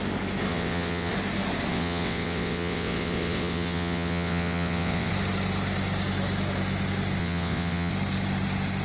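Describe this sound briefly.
Tractor-driven multi-crop thresher running at a steady speed: a constant low engine drone with an even mechanical noise over it.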